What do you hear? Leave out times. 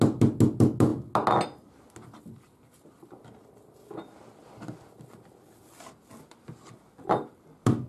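Metal meat tenderiser mallet pounding a thin veal fillet on a plastic cutting board.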